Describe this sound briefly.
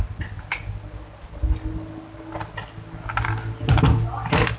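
Scattered light clicks and taps of small parts and hand tools being handled on a repair bench.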